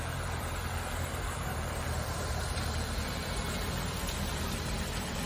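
Antique farm tractor engines running steadily at slow parade speed as the tractors pass close by: a steady low rumble.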